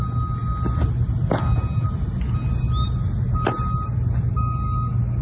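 Two sharp baseball cracks about two seconds apart, the loudest sounds here, over a steady low hum. A high, thin beeping tone sounds on and off throughout.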